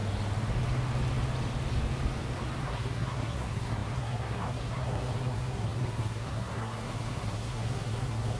農塘生態公園, Fanshucuo - wind
Small village, wind, Casuarina trees, birds sound, dog sound
Zoom H2n MS +XY
Shuilin Township, 雲151鄉道